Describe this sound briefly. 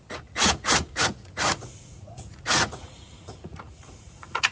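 Cordless impact driver with a 10 mm socket, run in short bursts as it loosens and backs out the radiator cooling fan's mounting bolts. The bursts come scattered.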